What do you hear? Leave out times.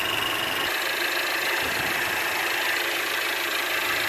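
Mercedes-Benz E300's 2.0-litre turbocharged four-cylinder engine idling steadily, with engine flush newly added to its oil.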